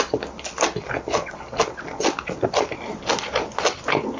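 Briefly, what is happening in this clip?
Close-miked biting and chewing of crispy breaded fried herring roe (kazunoko), a rapid, continuous run of crunches.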